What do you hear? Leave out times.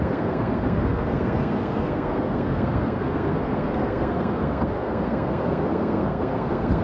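Fast river current rushing past a canoe hull, with wind buffeting the microphone.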